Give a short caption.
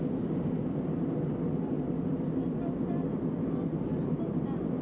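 Steady cabin noise of an airliner in flight: an even rush of air and engine drone with a low hum, unchanging throughout.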